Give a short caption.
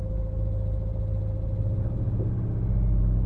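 LG FHT1208SWL direct-drive front-load washing machine tumbling laundry in its rinse cycle: a steady motor hum and low rumble. A faint whine slowly rises in pitch.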